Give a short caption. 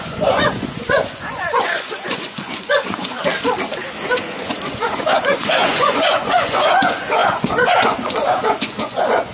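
Chimpanzees calling.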